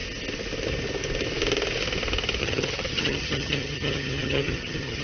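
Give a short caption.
Steady noise of a pole-and-line fishing boat at sea: the boat's engine running, water spray from the hull sprinklers hissing onto the sea, and wind on the microphone.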